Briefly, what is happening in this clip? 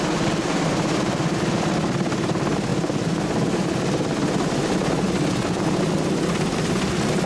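Airbus NH90 TTH military helicopter flying low overhead with a water bucket slung beneath it.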